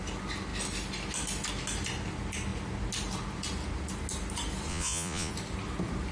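Chopsticks and a spoon clicking lightly against a ceramic bowl and plate while eating rice: scattered small clicks, one a little louder about four and a half seconds in.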